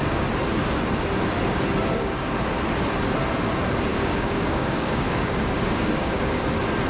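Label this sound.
waterfall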